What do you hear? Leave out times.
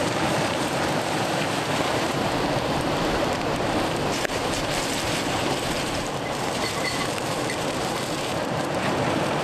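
Steady rushing of a river flowing past, with a few faint clicks over it.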